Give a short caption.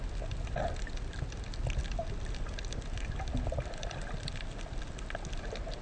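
Underwater ambience picked up by a GoPro in its housing just below the surface: steady water noise and gurgling, with scattered sharp clicks and crackles.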